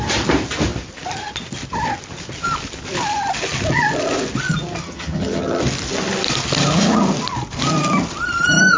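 Puppies whimpering and squeaking in short high glides while scuffling at play, with one sharp click about two thirds of the way through. The sound cuts off suddenly near the end.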